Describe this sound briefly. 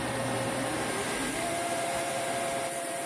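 Belt grinder running with the cut edge of a steel CO2-cylinder bell held against the belt: a steady, loud grinding hiss that starts abruptly, with a few faint steady tones from the machine. The edge is being ground clean after cutting.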